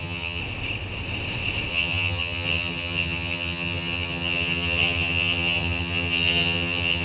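Wind buffeting the microphone and water rushing under a kiteboard riding over choppy sea, heard as a low rumble under a steady high hiss.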